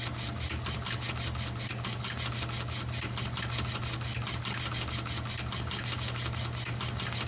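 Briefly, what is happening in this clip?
Homemade solenoid engine running fast.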